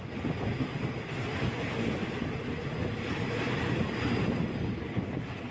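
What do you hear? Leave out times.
Passenger train running, heard from on board through an open window: a steady rumble of wheels on the rails with a few sharp clacks.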